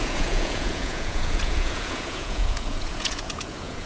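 Wind buffeting the microphone over the wash of surf on the beach, with a quick run of light clicks about three seconds in.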